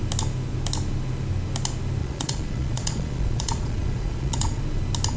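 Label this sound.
computer mouse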